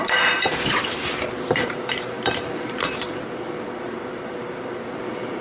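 A ceramic plate set down on a wooden cutting board, with a quick run of clinks and taps as apple slices and a knife meet the plate, then a few lighter clicks.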